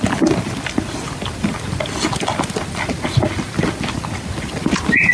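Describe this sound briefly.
Cocker spaniel puppies suckling from their mother: faint, irregular wet slurping and smacking.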